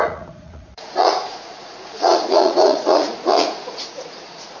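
German shepherd barking: a single bark, another about a second later, then a run of five quick barks.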